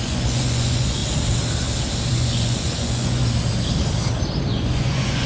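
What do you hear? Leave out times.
Outdoor ambience.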